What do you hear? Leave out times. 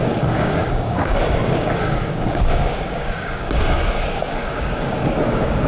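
Longboard wheels rolling on an asphalt path: a steady rumble with scattered clicks and knocks.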